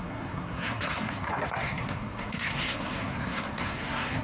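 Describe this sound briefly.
Heavy paper pages of a hardcover coloring journal being handled and turned.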